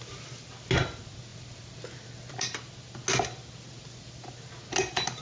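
Scattered sharp clicks and knocks of a tilt-head stand mixer being handled, with the head raised and dough pulled off the dough hook in its glass bowl. The loudest knock, about half a second in, has a low thud.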